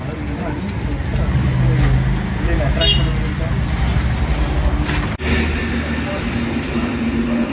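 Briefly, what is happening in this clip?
Road traffic with people talking, in three stretches split by two abrupt cuts; a steady low hum runs through the last stretch.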